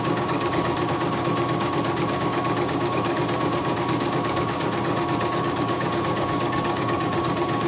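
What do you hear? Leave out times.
CNY computerised embroidery machine stitching a design, its needle mechanism running at a steady rapid rhythm. It runs smoothly, its rough, grinding rotation repaired.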